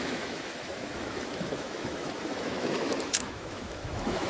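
Sea water washing and lapping around a small fishing boat, a steady wash, with one brief sharp click about three seconds in.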